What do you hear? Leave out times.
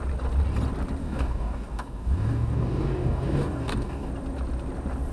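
Off-road 4x4 driving slowly over a rough grassy track, heard from inside the cabin.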